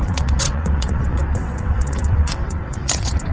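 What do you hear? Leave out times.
Hand ratchet with a 10 mm socket clicking and metal tools clinking while the bolts holding the MAP sensor to the intercooler pipe are backed out. The clicks come irregularly, a few louder ones standing out, over a steady low rumble.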